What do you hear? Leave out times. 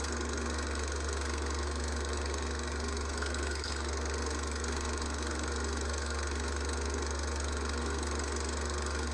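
Steady mechanical whir and hum of a film projector running, typical of a silent 16mm cine film transferred with the projector's own noise as its only sound.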